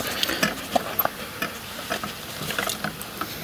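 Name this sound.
puppy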